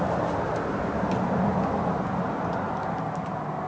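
Steady background noise, an even hiss with no pitch, with a faint click or two such as a light tap.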